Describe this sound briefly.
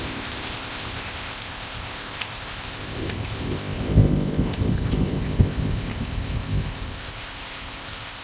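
Steady rain with rolling thunder.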